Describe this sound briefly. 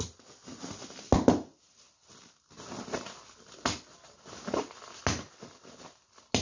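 Air-filled plastic packing bags being crushed by hand and popping.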